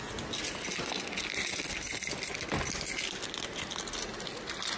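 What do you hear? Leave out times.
A bunch of keys on a keyring with a metal charm jangling and clinking, with sharp clicks of a key going into a metal mailbox lock.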